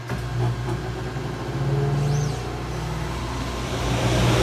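Muse desktop CO2 laser cutter firing up: a low machine hum comes on suddenly just after the start, then a steady rushing fan and air noise swells toward the end as the job begins cutting the paper.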